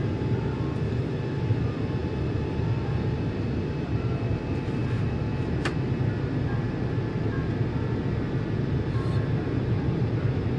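Steady cabin noise of an Airbus A350-900 in flight, a low, even rush of engine and airflow noise, with a single faint click about five and a half seconds in.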